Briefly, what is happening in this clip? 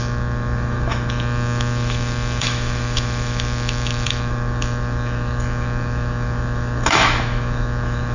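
Small metal parts clicking and tapping a few times as a 22 mm planetary gearbox is fitted back onto a small brushless motor by hand. A steady electrical hum runs underneath.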